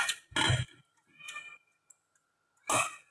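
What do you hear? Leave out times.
Metal spoon and chopsticks clinking and scraping against a stainless steel pot.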